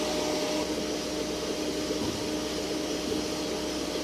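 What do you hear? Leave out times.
FLSun S1 Pro delta 3D printer printing matte PLA at about 500 mm/s: a steady whirring hiss of fans and motors with a constant two-note hum.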